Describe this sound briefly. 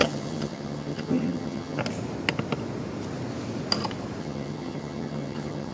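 Scattered small clicks and taps.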